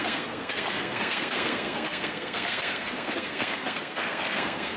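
Freight tank wagons rolling slowly through a yard during shunting, their wheels clicking and clattering over rail joints, about one click every half second, over a steady rumble.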